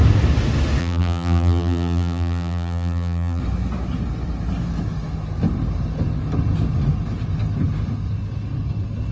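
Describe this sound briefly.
Tata 2518 tipper truck's diesel engine pulling through a flooded mud pond, with water splashing around the wheels, growing fainter as the truck moves away.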